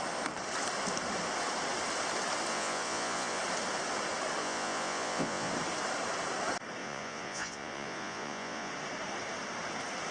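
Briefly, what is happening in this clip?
Rushing whitewater pouring over a river weir, a steady loud roar from the river in high flow.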